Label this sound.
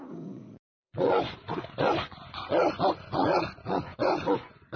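dog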